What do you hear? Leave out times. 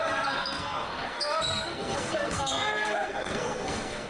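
Basketball game in play on a hardwood gym court: the ball being dribbled and bouncing, with many short squeaks from sneakers on the floor. Voices from players, bench and crowd are heard throughout.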